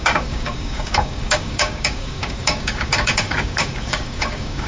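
Irregular sharp clicks and ticks from an old record changer's mechanism as its seized turntable is worked by hand, a dozen or so over a low steady hum. The turntable seems locked and will not turn.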